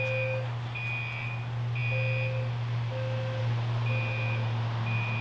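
Fire alarm horns sounding the temporal-three evacuation pattern, heard from outside the garage: the low-pitched beeps of a System Sensor P2WL-LF low-frequency sounder and a separate higher-pitched horn. Each gives three half-second beeps, then a gap, the two out of step, over a steady low hum.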